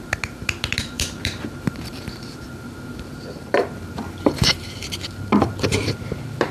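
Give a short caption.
Hard 3D-printed PETG-CF plastic parts clicking and scraping against each other as the two halves of an interlocking joint are handled and slid together.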